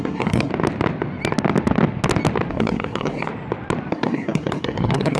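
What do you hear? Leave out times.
Fireworks display.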